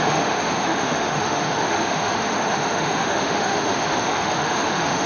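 Steady rush of flowing water. It drops suddenly to a quieter rush near the end.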